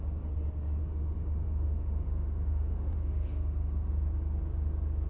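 Scania N230UD double-decker bus's five-cylinder diesel engine running, a steady low drone heard from inside the passenger saloon.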